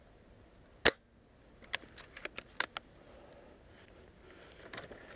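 Dry twigs and leaf litter crackling in undergrowth: one sharp snap about a second in, then several lighter clicks and crackles.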